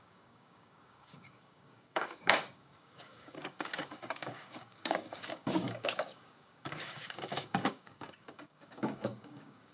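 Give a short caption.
Cardboard box and packing being handled as an RC buggy is unpacked: irregular rustling, scraping and light clatter in bursts, with short quiet gaps.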